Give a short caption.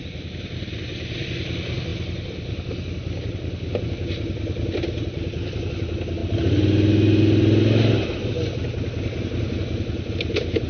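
Quad-bike (ATV) engine running.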